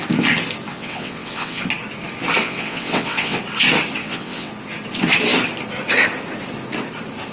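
A Siberian husky and a chihuahua play-fighting: scattered short dog noises and scuffles, the sharpest about three and a half seconds in.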